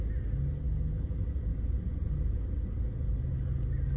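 Steady low rumble of a car engine idling, heard from inside the car's cabin.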